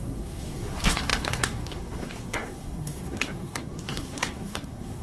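Plastic anti-static bag crinkling as a motherboard is slid out of it, in scattered soft crackles, the loudest about half a second in.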